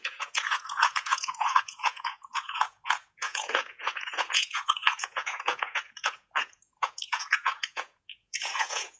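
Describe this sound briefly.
Ice chunks coated in matcha powder being bitten and chewed: many sharp crunches and cracks in quick runs, broken by brief pauses.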